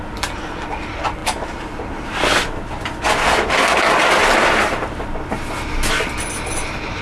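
Chewing and small mouth clicks from a man eating a mouthful of fries, with a louder burst of rustling about three to five seconds in as he reaches beside him.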